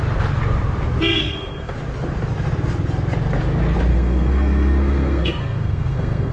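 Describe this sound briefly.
Motorcycle engine running under the rider in street traffic, its pitch shifting a few times as it speeds up and slows.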